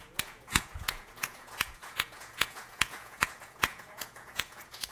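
Small audience applauding, with individual claps standing out and a low thump just after it begins; the applause dies away near the end.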